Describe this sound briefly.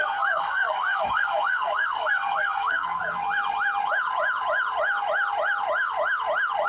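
Several fire engines' sirens sounding together: a fast warbling yelp, slow rising-and-falling wails and a two-note hi-lo tone overlapping.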